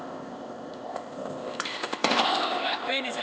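Skateboard wheels rolling on a concrete floor, a steady rumble, then a couple of sharp clacks from the board about one and a half seconds in.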